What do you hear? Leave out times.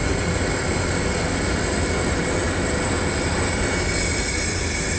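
Steady hiss of residual refrigerant pressure escaping through the open oil-drain valve of an AC refrigerant recovery machine into its oil catch bottle, over a steady low hum.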